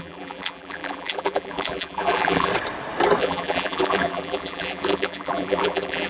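Irregular sharp clicks and light metallic clatter of hand tools and small metal parts being worked.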